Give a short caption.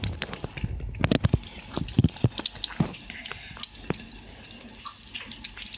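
A cat eating wet cat food from a plastic bowl.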